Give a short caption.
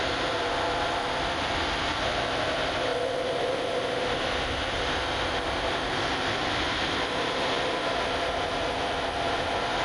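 Steady rushing background noise on a video-link audio feed, with no speech.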